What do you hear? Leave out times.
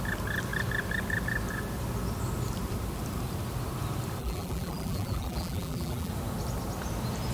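Lakeside outdoor ambience: a steady low rumble throughout.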